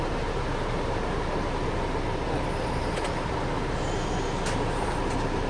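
Steady diesel engine and running noise heard from inside a Mercedes-Benz-chassis double-decker coach moving slowly, with a faint steady hum and a couple of light clicks midway.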